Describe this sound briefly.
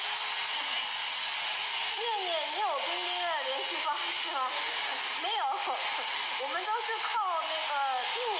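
Handheld hair dryer running steadily while a stylist blow-dries and brushes hair, a constant even rush of air.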